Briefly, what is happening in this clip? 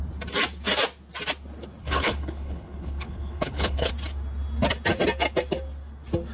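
Irregular scraping and rubbing strokes, some sharp and loud, over a low steady hum.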